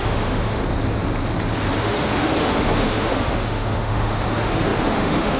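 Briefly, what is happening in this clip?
Small sea waves breaking and washing in the shallows.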